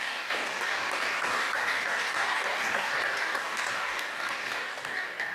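Audience applauding: many hands clapping, starting at once and tapering off near the end.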